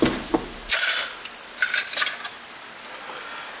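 Hand tools handled on a workbench: a few small clicks, then a brief rustling noise about a second in and a shorter one about two seconds in.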